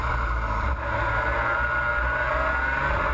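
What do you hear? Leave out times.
Two-stroke racing kart engine at full racing speed, heard from on board. Its pitch drops sharply into each corner and climbs again on the exits.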